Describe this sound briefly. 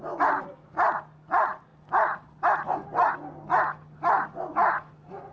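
German Shepherd barking steadily at a helper holding a bite sleeve, the guarding bark of protection-work training.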